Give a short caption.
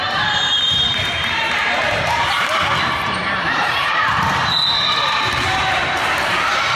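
Volleyball game in a gym: the ball being hit and bouncing on the hardwood floor in repeated knocks, with players and spectators shouting on and off.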